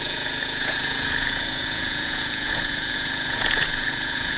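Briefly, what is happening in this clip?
Motorcycle engine running steadily under way on a dirt track, with road noise from the tyres.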